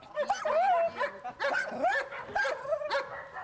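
Small dog yapping and yelping, a quick run of high yips at about three a second.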